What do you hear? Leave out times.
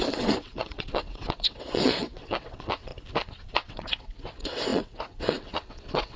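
Close-miked eating: wet chewing and mouth sounds of noodles and seafood from a spicy soup, with frequent small clicks and several louder slurps or bites.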